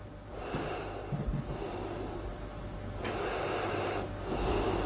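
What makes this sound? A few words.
breathing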